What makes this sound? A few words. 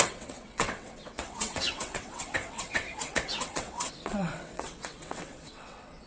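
dog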